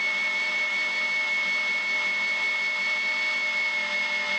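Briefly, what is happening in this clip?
Milwaukee M18 FUEL brushless magnetic drill at its slow 400 RPM setting, driving an annular cutter through steel plate: a steady high-pitched motor whine under cutting load.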